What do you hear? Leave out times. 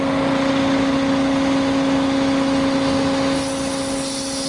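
Kato HD 1430 excavator's engine and hydraulic pump running steadily at economy throttle with a constant humming whine, pushing oil through a hydraulic flow tester during a flow test for the breaker line.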